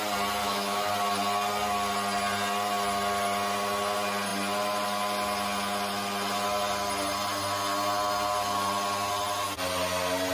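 Angle grinder fitted with a sanding disc, running steadily under load as it sands the edge of a round wooden tabletop to give it a distressed, worn look. Its motor gives a steady whine with a slight waver.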